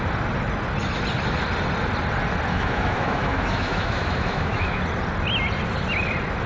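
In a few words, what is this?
sparrow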